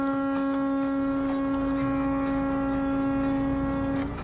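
Truck horn held in one long, steady blast that cuts off abruptly about four seconds in, over low road rumble.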